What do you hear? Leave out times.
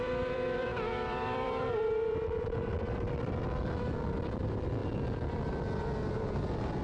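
Yamaha R6 sport bike's inline-four engine running at high revs on track, its note rising and falling smoothly with speed through the corners.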